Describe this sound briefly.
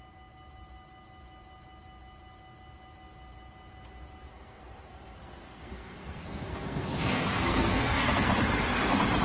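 Level-crossing bell ringing steadily while a double-deck electric passenger train approaches.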